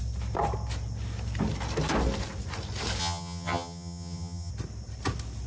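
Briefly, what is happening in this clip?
Split firewood logs being tossed and stacked, wood knocking on wood at irregular intervals.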